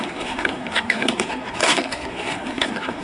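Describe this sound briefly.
A thin cardboard trading-card box and its paper wrap being torn open by hand, in several short bursts of ripping and rustling, with the card stack handled and set down.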